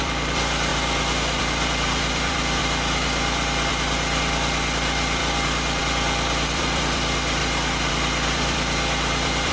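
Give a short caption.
Engine-driven pressure washer running steadily: a constant engine drone with the hiss of the spray over it.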